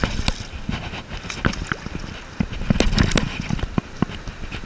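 A large fluke (summer flounder) thrashing and splashing in shallow surf water as it is landed and lifted out by hand, with irregular sharp splashes and knocks over the wash of the water.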